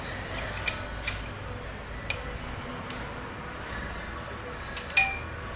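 A steel spanner working a nut on a Mahindra Maxximo cylinder head, making scattered metallic clicks and clinks: a sharp click about a second in, a few lighter ticks, and a short ringing clink near the end.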